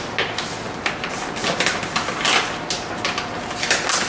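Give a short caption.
Plastic pancake-mix pouch crinkling and rustling in the hands, in quick irregular bursts.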